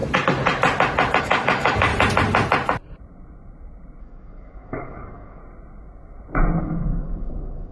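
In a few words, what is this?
knife chopping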